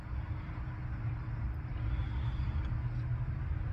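Distant road traffic, a steady low rumble that grows a little louder about halfway through.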